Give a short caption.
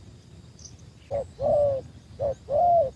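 A dove cooing in short, evenly repeated coos.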